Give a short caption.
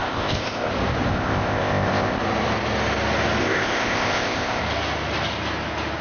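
Outdoor street and construction-site noise.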